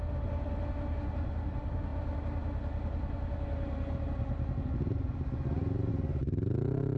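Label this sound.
ATV engine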